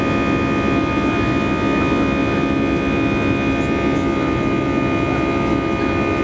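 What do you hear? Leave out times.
Airbus A320 jet engines and airflow heard inside the passenger cabin during climb-out: a steady, even rumble with several constant humming tones over it.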